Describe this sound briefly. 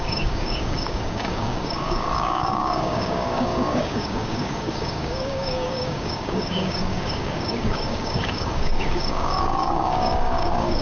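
Steady insect chorus.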